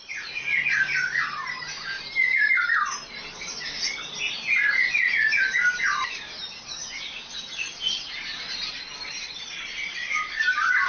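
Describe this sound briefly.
Eurasian bullfinch calling.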